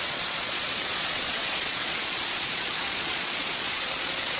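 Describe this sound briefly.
Waterfall pouring onto rock.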